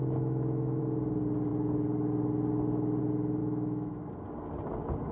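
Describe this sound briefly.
Ford Falcon FG's engine and exhaust under way, holding steady revs with a few dips and steps in pitch as gears change.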